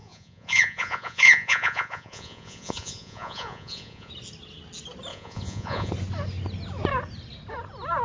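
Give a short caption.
Backyard fowl calling.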